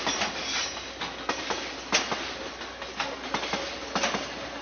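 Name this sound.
freight train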